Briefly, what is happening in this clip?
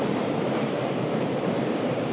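Long container freight train's wagons rolling past, a steady rumble and clatter of wheels on the rails.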